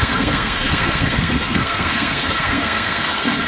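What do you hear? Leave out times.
Steam rotary snowplough at work on the track, the Rhaetian Railway's Xrot 9213: a loud, steady hiss of steam over the rumble of the train.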